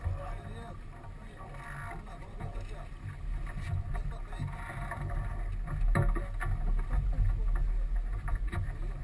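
Wind rumbling on the microphone and water along the hull of a sailing yacht under way, with one sharp knock about six seconds in.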